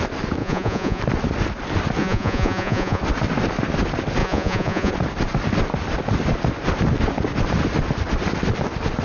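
Hoofbeats of a horse trotting on soft, wet pasture, mixed with wind buffeting the microphone.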